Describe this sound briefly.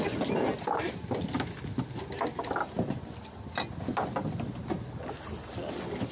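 Steady low rumble of wind on the microphone aboard a fishing boat, with a few sharp knocks and clicks from tackle handled on deck.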